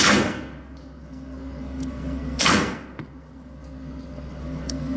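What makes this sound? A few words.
pistol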